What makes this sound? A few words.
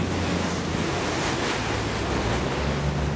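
boat engine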